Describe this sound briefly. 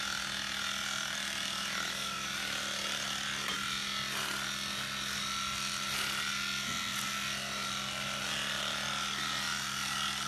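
ErgoPro battery-powered sheep and cattle clipper running with a steady electric hum as it clips the dirty, matted hair of a dairy cow's tail.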